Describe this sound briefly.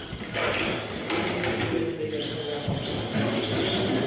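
Radio-controlled rock crawler's small electric motor and gearbox whining as it is throttled in short bursts, with several sharp clicks and knocks as it climbs over rock.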